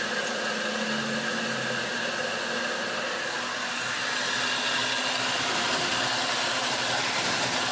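Grizzly G0704 milling machine, converted to CNC, running: steady spindle whir with machine noise as a quarter-inch end mill cuts an arc in a polycarbonate sheet. The sound gets a little louder about halfway through.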